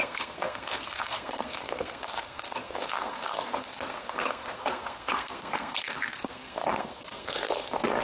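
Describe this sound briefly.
Close-miked eating of Krispy Kreme doughnuts: biting and chewing.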